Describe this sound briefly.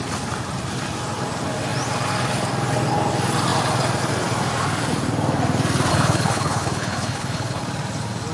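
Outdoor background noise.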